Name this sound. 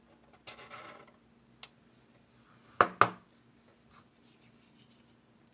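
metal tool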